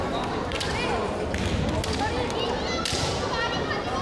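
Bamboo shinai striking kendo armour in a gymnasium: sharp cracks about a second apart, the loudest about three seconds in. Each is followed by high-pitched kiai shouts, over the steady hubbub of the hall.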